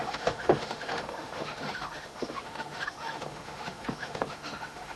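An irregular patter of light knocks and clicks, with a few faint high chirps around the middle.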